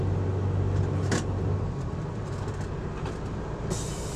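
Semi-truck diesel engine idling, heard from inside the cab. There is a sharp knock about a second in, and a steady hiss comes in suddenly near the end.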